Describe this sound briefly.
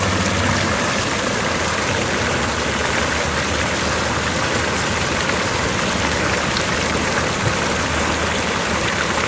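Water fountain jets spouting and splashing down into the basin in a steady rush.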